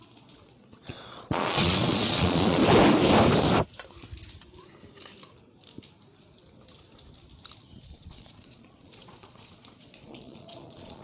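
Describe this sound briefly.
Cyclone wind gusting against the microphone.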